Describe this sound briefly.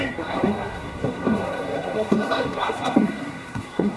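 Footballers shouting and calling to one another across a pitch with no crowd, with a few short thuds mixed in.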